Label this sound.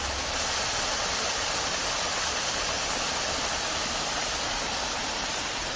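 rushing noise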